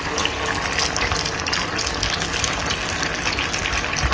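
Vegetable Manchurian balls deep-frying in hot oil in a kadai: a steady sizzle with fine crackling.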